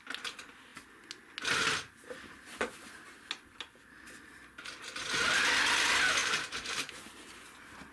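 Handi Quilter longarm quilting machine stitching in one burst of under two seconds, a little past the middle, with scattered clicks and a short knock from handling before it.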